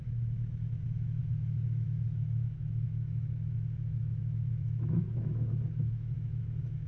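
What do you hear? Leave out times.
Military truck engine running while the truck manoeuvres slowly, heard from inside the cab.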